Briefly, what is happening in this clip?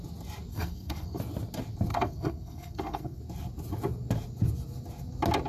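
Phillips screwdriver turning the spring-loaded fog light adjustment screw: irregular small clicks and scrapes of metal on plastic, a few louder knocks among them, over a steady low rumble.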